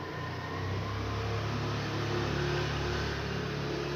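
Steady low hum of an engine running, swelling slightly about a second in.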